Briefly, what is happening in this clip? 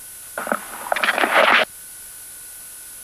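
Steady hiss on the cockpit audio feed with a faint constant high tone, with no engine sound coming through.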